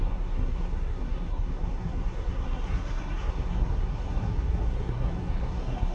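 A Cessna 172's piston engine and propeller running steadily, heard from inside the cockpit as the aircraft rolls along the runway.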